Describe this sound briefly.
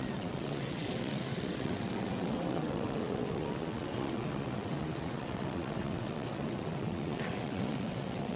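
Snorkeled ATV engines revving hard as the quads churn through deep mud and water, the engine pitch rising and falling.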